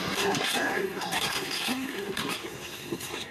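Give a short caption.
Metal pots and utensils clinking and rattling in quick, irregular clicks as they are handled.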